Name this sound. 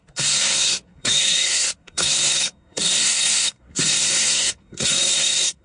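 electric ratchet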